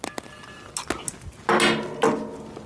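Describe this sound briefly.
Metal clicks and clinks of a wrench loosening the fluid screw nut on an aluminium spray gun.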